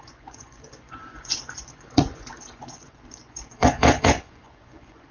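Kofta in tomato sauce simmering with faint bubbling in a steel pot, while a plastic spatula stirs and knocks against the pot: one knock a little before the middle, then three quick sharp knocks, the loudest sounds.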